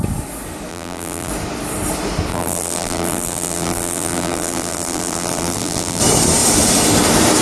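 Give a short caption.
Freight train of tank wagons behind a WAG-7 electric locomotive running past close by, the steel wheels rumbling and clattering on the rails.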